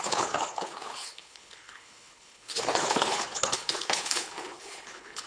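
A West Highland white terrier playing on a hardwood floor, its claws scrabbling and clicking as it runs and spins with a toy. The clatter comes in a short burst at the start, stops briefly, then returns louder a little before halfway and tails off into softer clicking.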